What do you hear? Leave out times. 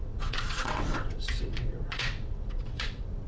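Hands handling and rummaging through small hard objects: a handful of sharp clicks and a short rustle.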